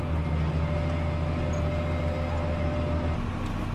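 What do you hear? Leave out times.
John Deere 7700 tractor's diesel engine running steadily, heard from inside the cab, with a Loftness stalk shredder running behind it through cornstalks.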